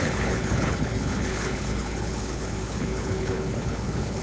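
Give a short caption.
Wind buffeting the microphone over a steady low engine rumble.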